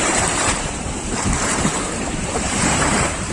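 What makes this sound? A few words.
waves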